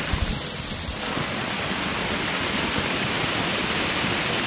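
Steady rush of a waterfall pouring down a rock face into a pool. The sound drops out briefly just before the end.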